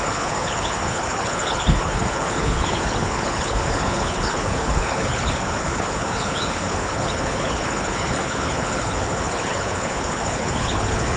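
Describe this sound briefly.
Steady high-pitched buzzing of insects, crickets, over a low rumble.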